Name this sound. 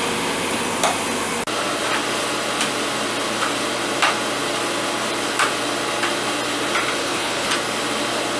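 screwdriver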